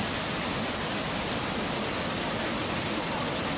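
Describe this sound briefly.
Mountain stream water rushing and splashing over boulders, loud and steady.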